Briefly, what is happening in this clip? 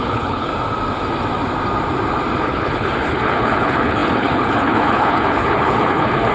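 Boeing 757-200F's jet engines after touchdown, a broad roar that grows louder during the landing rollout. A whine runs through it, slowly falling in pitch.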